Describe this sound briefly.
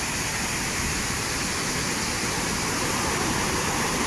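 Steady rush of white water from a large waterfall in full flow, pouring down rock terraces.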